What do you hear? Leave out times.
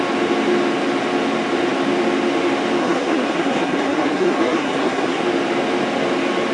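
A powered-up CNC lathe and its electrical cabinet, with the freshly repaired Yaskawa spindle drive switched on, give a steady machine hum of several tones.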